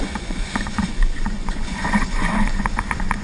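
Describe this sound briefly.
Snowboard sliding and carving through deep powder snow: a steady rushing hiss with scattered sharp clicks and knocks.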